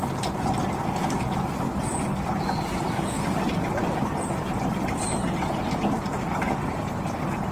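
Thin stream of spring water from a metal tap pouring steadily into a plastic water jug as it fills.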